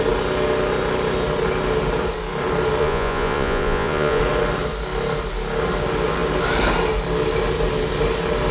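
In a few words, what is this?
jackhammer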